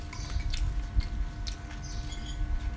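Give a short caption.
Close-up eating sounds: chopsticks and spoons clicking against ceramic bowls, with chewing of crisp fresh vegetables and rice noodles.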